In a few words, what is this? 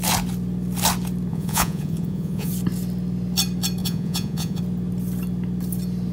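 knife chopping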